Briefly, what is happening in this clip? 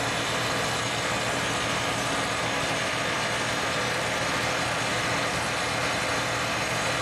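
Excavator-mounted hydraulic top-hammer rock drill (Feel Engineering EX-Drill 400, T45 rods, 89 mm bit) drilling into rock: a steady, unbroken mechanical racket of rapid percussion as the rod bores in, with air flushing dust out of the hole.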